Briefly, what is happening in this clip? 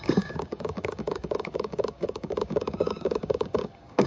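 Glass beer bottles in 24-bottle cardboard cases being handled while a pallet is stacked.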